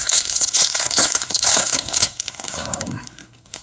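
Foil wrapper of a football card pack being torn open and crinkled by hand, a dense crackling for about two seconds that then dies away.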